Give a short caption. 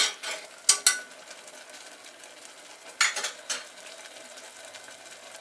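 Steel ladle stirring thick urad dal and palm-jaggery porridge in a stainless steel pressure cooker pot, clinking and scraping against the metal.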